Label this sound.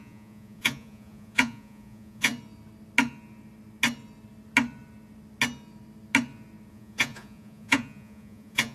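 clock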